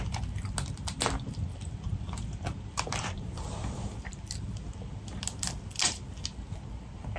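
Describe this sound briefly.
Chewing.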